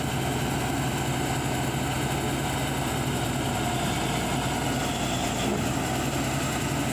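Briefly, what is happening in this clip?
Crawler bulldozer's diesel engine running steadily at low speed.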